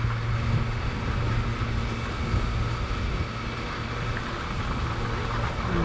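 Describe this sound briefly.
Wind buffeting the microphone of a camera on the move over snow, as a loud low rumble.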